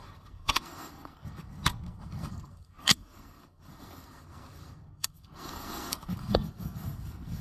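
Suppressed Sig Sauer MPX 9mm carbine fired in slow single shots, several sharp reports at irregular intervals, the loudest about three seconds in. Rustling handling noise between the shots.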